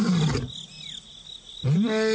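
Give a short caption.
Male lion roaring.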